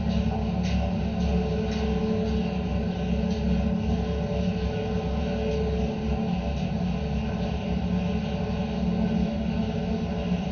contact mic on Metro entry railing, Istanbul
escalators provide a constant drone that resonates in a railing at the entry to the Metro
20 February, 13:11